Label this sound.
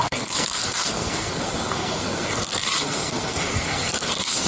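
scissors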